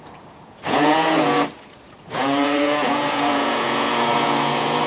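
Motor of a radio-controlled toy boat running in a whine: a short burst about a second in, then it starts again near halfway, rises briefly in pitch and holds steady.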